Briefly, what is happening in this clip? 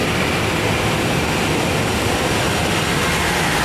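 Metro-North passenger train passing along a station platform: a steady rush of wheels on rails and moving air.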